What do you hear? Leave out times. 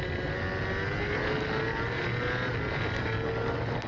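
Racing sidecar engine running hard at speed, its pitch climbing and dropping with the throttle several times, over a steady rush of wind and road noise.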